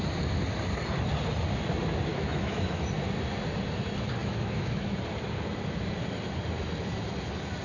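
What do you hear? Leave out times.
Freight cars of a mixed train (boxcars, tank cars, gondolas) rolling past close by: a steady, loud rumble of steel wheels on the rails.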